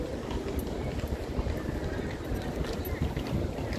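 Wind noise on the microphone, a steady low rush, over faint open-air street ambience with a few soft clicks.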